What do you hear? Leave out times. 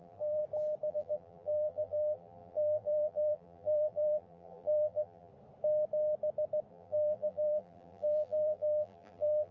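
Morse code (CW) keyed at one steady pitch from a portable QRP shortwave transceiver, dots and dashes in quick runs with receiver hiss behind them.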